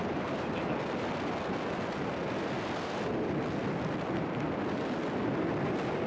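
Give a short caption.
Loud, steady wind rushing over the camera's microphone during a tandem parachute descent under canopy.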